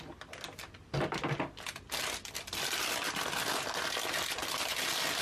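Clear plastic wrapping crinkling as it is handled and pulled off a stack of paper envelopes: light rustles and clicks at first, then a dense, continuous crackle from about halfway through.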